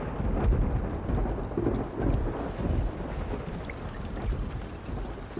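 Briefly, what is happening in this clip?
Thunder rumbling over steady rain, rolling in low swells that slowly die down.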